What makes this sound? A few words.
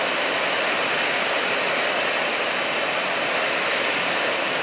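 hot-air blower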